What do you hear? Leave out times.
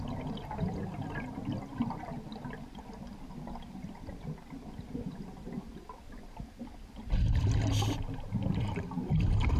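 Scuba diver breathing through a regulator underwater.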